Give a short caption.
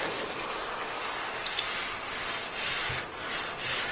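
Red-hot, clay-coated steel knife blade plunged into a bucket of water: a sudden hiss and sizzle as it goes in, swelling and easing several times as the blade is moved about in the water. This is the hardening quench, which leaves the blade hard steel.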